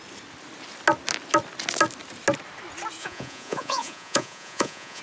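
Hatchet blade striking a piece of driftwood, sharp knocks about two a second: four chops, a pause, then three more.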